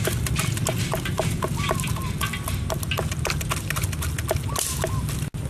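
Kitchen knife cutting into pork belly on a wooden chopping board, giving irregular sharp taps and knocks two or three times a second. Hens cluck in the background over a steady low hum.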